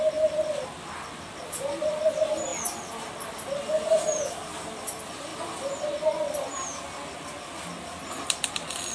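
A dove cooing in the background: four drawn-out coos about two seconds apart, with short high chirps from a small bird now and then and a few light clicks near the end.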